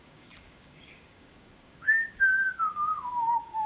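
Someone whistling a short falling phrase of about five held notes, each lower than the last, starting about two seconds in after a stretch of low background hum. It is heard through a television's speaker.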